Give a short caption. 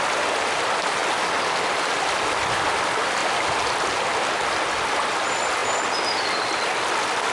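Small river flowing, a steady rush of water over a shallow riffle.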